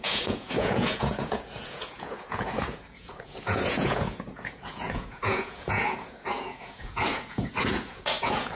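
A dog making short, irregular vocal sounds while it wriggles on its back on a laminate floor.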